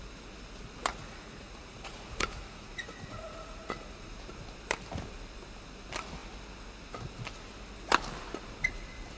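Badminton rally: sharp racket strikes on the shuttlecock every one to two and a half seconds, the loudest near the end, with a few short squeaks of shoes on the court.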